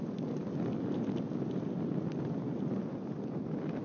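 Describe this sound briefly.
Wind buffeting the microphone of a camera carried on a moving bicycle.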